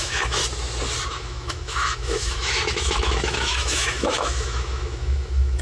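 Large pages of a hardcover photobook being turned by hand: several soft paper rustles and flaps, most of them in the middle, from about two and a half to four and a half seconds in.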